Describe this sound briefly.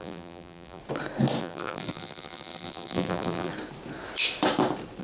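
A knife scoring down the plastic sheath of an electrical cable.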